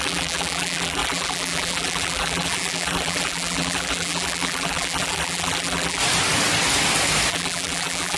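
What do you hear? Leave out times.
Heavy rain pouring onto asphalt and parked cars, a steady, even hiss of the downpour.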